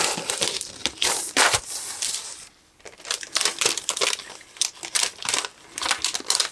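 Clear plastic sleeve crinkling and rustling as sticker sheets and vellum are handled and slid out of it, in irregular crackles with a brief pause about two and a half seconds in.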